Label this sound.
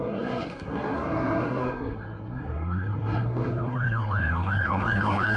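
police siren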